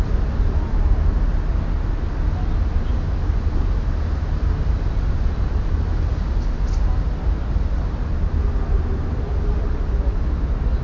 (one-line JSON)
{"title": "river ship Haimatland, islands tail, Mitte, Berlin, Germany - land, water", "date": "2015-09-02 14:01:00", "description": "spoken words, wind, streets and river traffic, swifts close to the water surface\nSonopoetic paths Berlin", "latitude": "52.51", "longitude": "13.41", "altitude": "32", "timezone": "Europe/Berlin"}